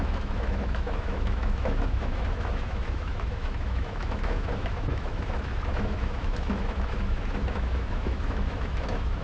Malvern Wells, Worcestershire, UK - Rain
Early on the morning of the longest day it rained after a long dry spell.
MixPre 6 II with 2 x Sennheiser MKH 8020s.